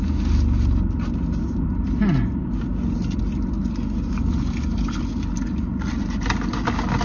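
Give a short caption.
Steady low hum inside a car's cabin, with small crackles and clicks of someone eating fries and handling a paper fry box.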